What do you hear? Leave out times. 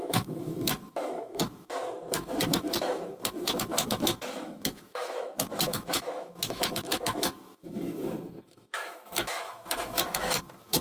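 Small magnetic balls clicking and snapping together one after another as they are placed onto a model, in quick irregular runs with short pauses.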